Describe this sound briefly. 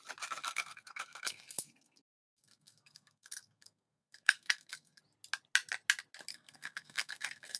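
Utility knife blade cutting through a thin plastic water bottle: a rapid, crackling run of small clicks and scrapes.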